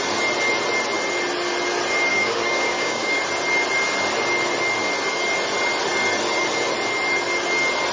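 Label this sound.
vacuum cleaner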